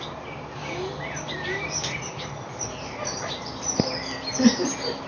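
Mandarin ducklings peeping: many short, high, quick chirps with bending pitch. There is a sharp tap about three and a half seconds in and a brief low thump just after.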